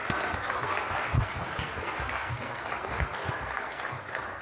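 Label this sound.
applause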